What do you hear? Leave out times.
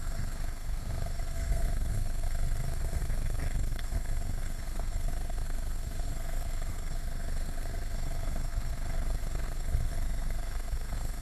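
Strong storm wind buffeting the microphone: a steady low rumble that does not let up, with a faint steady high tone underneath.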